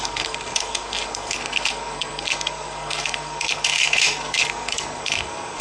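Plastic Pyraminx puzzle being turned fast by hand in a speedsolve: rapid, irregular clicks and clacks of the pieces, thickest about four seconds in and quickening near the end. The puzzle is very loose.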